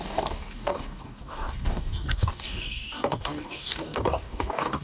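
Irregular knocks, clicks and rattles of gear being handled on a boat deck, over a low rumble of wind on the microphone.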